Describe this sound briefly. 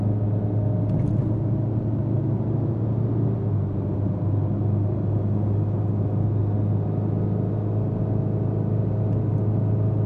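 Car engine and road noise heard from inside the cabin as the car accelerates.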